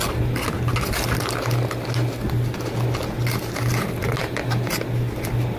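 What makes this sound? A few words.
foil wrapper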